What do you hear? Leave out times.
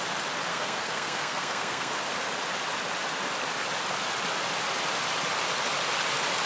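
Shallow stream water rushing over rock into a river pool.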